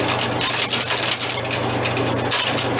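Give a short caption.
Relays and crossbar switches of a 1971 Fujitsu crossbar PBX clicking and clattering irregularly as the exchange operates, over a steady electrical hum.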